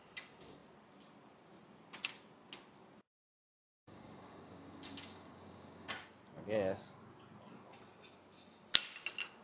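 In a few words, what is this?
steering column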